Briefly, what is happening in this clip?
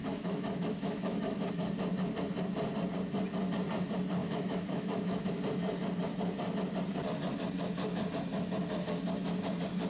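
Hammond Lumber Co 2-8-2T No. 17 steam locomotive standing, hissing steam steadily over a low steady hum.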